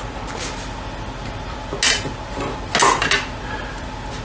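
Two light, sharp clicks about a second apart, with a smaller one just after the second: a thin metal spacer plate tapping against the engine block as it is seated onto the dowel pins.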